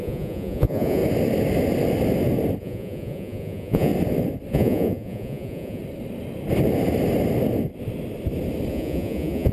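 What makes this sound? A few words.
propane burner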